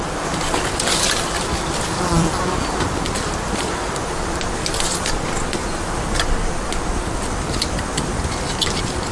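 Small wood fire catching in a stone fire pit, with scattered sharp crackles and pops. An insect buzzes close by.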